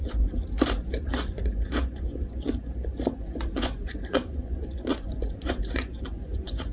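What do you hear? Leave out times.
Close-up chewing of crunchy food, mouth closed.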